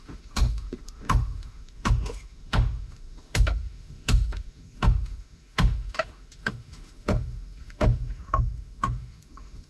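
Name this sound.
chopping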